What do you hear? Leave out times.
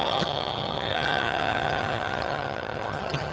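Indoor volleyball court ambience in a large echoing hall: players' voices and calls, with repeated ball bounces and knocks on the hard court floor. A high, thin tone comes and goes many times throughout.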